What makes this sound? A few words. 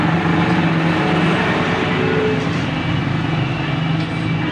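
vehicle engine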